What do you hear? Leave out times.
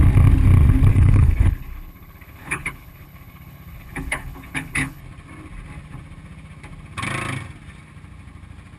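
Side-by-side UTV engine running.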